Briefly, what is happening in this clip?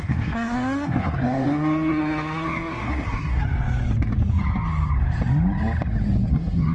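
Drift car's engine revving up and down again and again, with quick rises in pitch, while its rear tyres squeal in a long slide.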